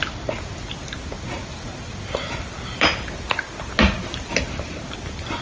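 A metal spoon clicking against a plastic bowl of oatmeal a few times, the two sharpest clicks about a second apart midway, with a toddler's faint chewing in between.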